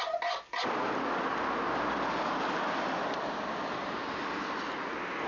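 A few brief voice sounds, then, about a second in, a steady outdoor rushing noise starts abruptly and runs on evenly.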